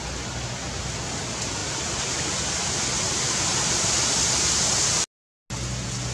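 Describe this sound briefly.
Steady outdoor background noise.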